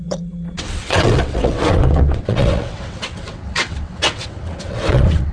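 A series of irregular knocks and clunks over a background hiss, the loudest about four and a half seconds in, after a low hum that stops under half a second in.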